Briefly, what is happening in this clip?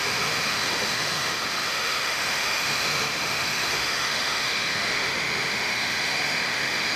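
Reciprocating saw with a Lenox diamond-grit blade cutting through a concrete block: a steady high whine over a gritty rasp. The pitch sags slightly a few times as the blade bears down in the cut.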